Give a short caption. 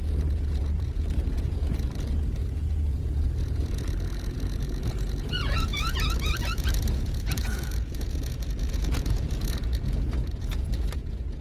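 Car driving slowly along a rough, potholed dirt road: a steady low rumble of engine and tyres with scattered knocks and rattles from the uneven surface.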